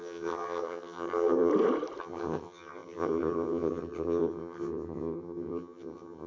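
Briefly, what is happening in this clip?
Muffled underwater water noise picked up by a submerged action camera: sloshing and gurgling over a steady hum, with uneven swells and scattered clicks.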